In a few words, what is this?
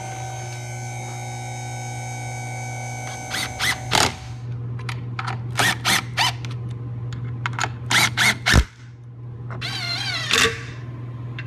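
power driver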